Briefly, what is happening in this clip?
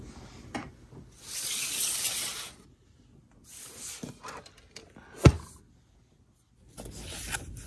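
Paper and packaging rustling, with light clicks and taps as an oil stick box set is handled.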